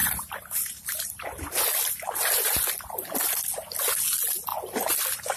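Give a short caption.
Footsteps sloshing and rustling through shallow floodwater and wet grass on a riverbank, uneven splashy steps over the flowing river.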